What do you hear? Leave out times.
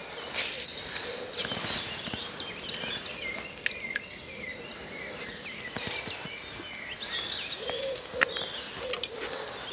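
Several wild birds singing and chirping, with short trills and calls throughout, and now and then a sharp click.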